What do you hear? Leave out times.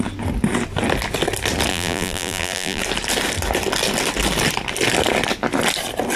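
Mouth chewing a spoonful of raw cornstarch close to the microphone: dense crunchy, squeaky crackling.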